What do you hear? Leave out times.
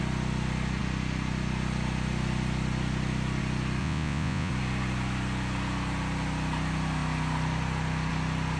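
AGT Industrial QH12R mini excavator's engine running steadily while the boom and bucket are worked.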